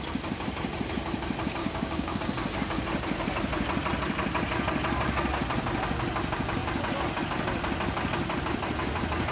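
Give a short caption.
Motor of a roadside sugarcane juice extractor running, with a fast, steady knocking rhythm.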